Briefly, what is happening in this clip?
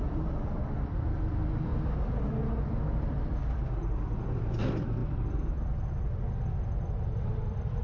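Universal U650 tractor's four-cylinder diesel engine running steadily, heard from inside the cab.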